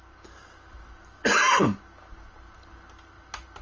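A man coughs once, a short, loud cough falling in pitch about one and a half seconds in. A faint click follows near the end.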